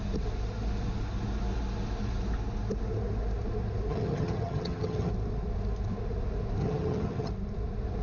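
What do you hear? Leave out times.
Steady, loud wind noise rumbling on a GoPro microphone carried on a bicycle at race speed.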